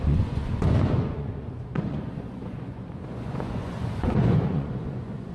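Aerial firework shells bursting at a distance: separate booms, the loudest about half a second in, another a second later and a couple more near the end, each trailing off in an echo.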